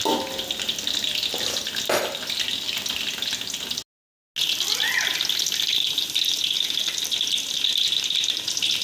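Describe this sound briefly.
Eggplant pieces deep-frying in oil in an aluminium wok: a steady crackling sizzle, with a metal spatula scraping and tapping against the wok now and then.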